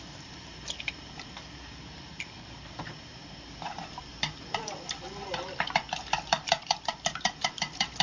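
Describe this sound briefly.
A spatula stirring beaten eggs into simmering broth in a saucepan.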